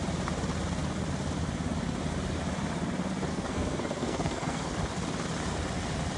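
Black Hawk helicopter hovering low overhead: the steady beat of its main rotor over the engine noise.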